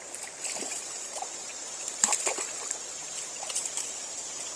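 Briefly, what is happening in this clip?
River current running steadily.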